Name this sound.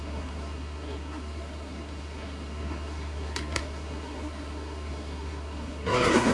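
small motor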